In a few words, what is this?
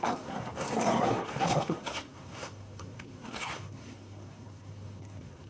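handling noise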